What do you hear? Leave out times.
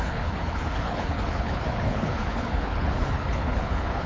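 City street traffic noise: a steady low rumble of passing cars.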